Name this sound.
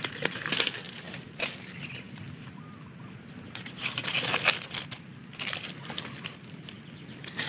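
dry leaves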